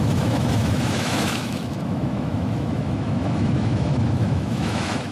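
Ocean surf: a steady low rumble of water, with a wave breaking and washing in with a loud hiss about half a second in and a shorter wash near the end.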